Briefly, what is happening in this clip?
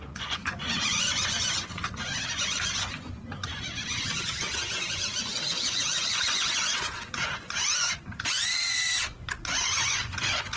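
Small toy-grade remote-controlled car's electric motor and drivetrain whining in short spurts as the throttle is pushed and let off, the high-pitched whine rising and cutting out again and again.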